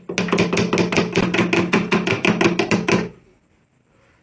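Old domestic sewing machine running with its face plate off: the needle-bar mechanism clacks quickly and evenly, about nine strokes a second, pausing briefly just after the start and stopping about three seconds in.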